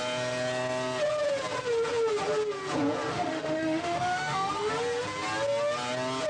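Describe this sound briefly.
Renault Formula One racing engine running at high revs.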